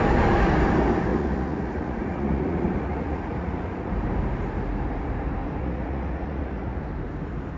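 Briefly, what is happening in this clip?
Ganz articulated tram running past on its rails.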